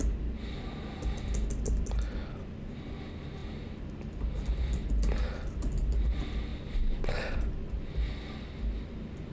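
Computer keyboard typing in short irregular runs of key presses, with a few louder strokes about five and seven seconds in. A low steady hum sits under the keystrokes.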